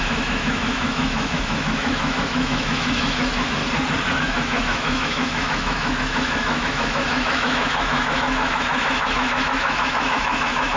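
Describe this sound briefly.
Small Henschel steam locomotive HC 5 working a train away into the distance.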